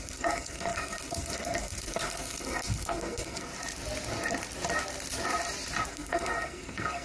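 Peanuts and garlic cloves sizzling as they roast in a little oil in a nonstick frying pan, stirred with a slotted spatula that scrapes the pan, with many short clicks as the nuts knock about.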